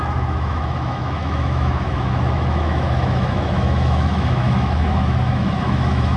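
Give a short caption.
Two TasRail diesel-electric locomotives working hard at the head of a coal train, their engines throbbing steadily. Over this the lead locomotive's horn sounds several notes at once in four long blasts.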